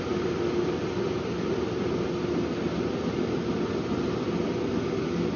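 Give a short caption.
CIL-SP-D maxi-roll toilet paper and kitchen towel rewinding line running steadily.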